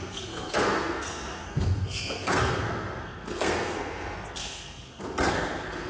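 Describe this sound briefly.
Squash rally.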